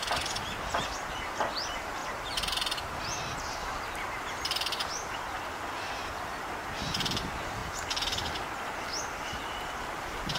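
Wild birds calling: scattered short, falling chirps and, every couple of seconds, a harsh rasping call, over a low background haze.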